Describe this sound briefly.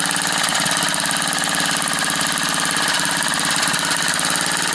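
Tecumseh 3.5 hp single-cylinder four-stroke small engine running steadily on an edger, its slow-speed mixture screw just set.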